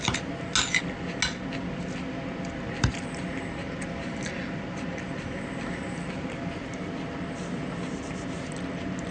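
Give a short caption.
Metal fork clinking and tapping on a dinner plate in scattered sharp strikes.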